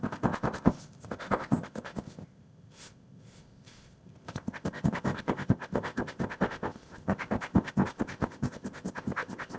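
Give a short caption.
Scratching the coating off a $20 Deluxe 7's Playbook scratch-off lottery ticket in rapid strokes. The strokes come in bouts.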